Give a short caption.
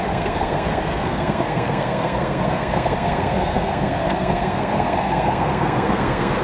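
Small forest stream running over rocks and low cascades.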